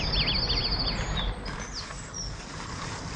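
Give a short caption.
Birds chirping.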